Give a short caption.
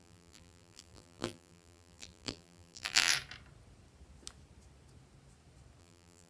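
Sharp plastic clicks and taps as the owl-shaped caps are pulled off two plastic stick tubes and the tubes are handled.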